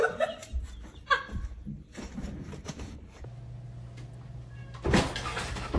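Domestic cat meowing, a short bending call at the start and another brief one about a second in, among scattered knocks and handling noises.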